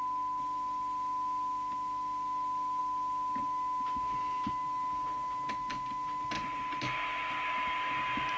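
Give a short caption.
A steady 1 kHz test tone from a CB radio's receiver, the signal generator's modulation demodulated while the detector coil is peaked at an S9 signal.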